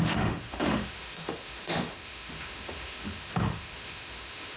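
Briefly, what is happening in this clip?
Black plastic boat hatch being set into its opening in an aluminum jon boat bench: a run of knocks and clatters as it is fitted.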